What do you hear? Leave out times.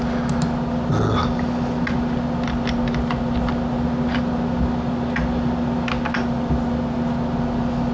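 Computer keyboard and mouse clicks, a dozen or so separate taps at irregular spacing, over a steady low hum.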